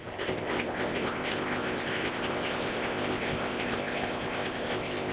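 Sustained applause from a large audience, swelling up within the first half-second and then holding steady.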